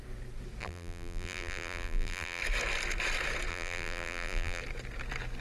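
Paper sack of wood chunks rustling and scraping as it is handled to refill a wood-gas gasifier hopper, loudest from about one and a half to four and a half seconds in, with a sharp click about half a second in. A steady low hum of the V10 engine idling on gasoline runs underneath.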